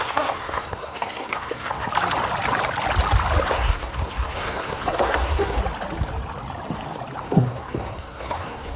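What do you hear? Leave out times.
Water splashing and rushing.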